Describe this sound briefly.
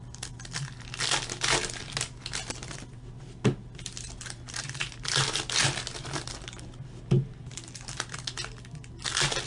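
Trading-card pack wrappers crinkling and tearing in irregular bursts as baseball card packs are opened by hand and the cards handled, with a few sharp taps.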